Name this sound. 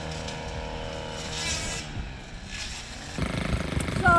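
brushcutter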